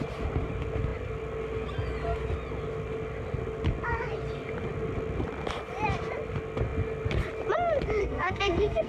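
Steady hum and low rumble of an inflatable slide's electric air blower, holding one fixed pitch. A few sharp knocks come a little before and after the middle, and high children's voices rise near the end.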